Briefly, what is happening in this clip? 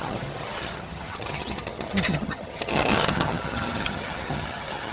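Vehicle engines running at idle, a steady low rumble, with low voices and scattered sharp clicks.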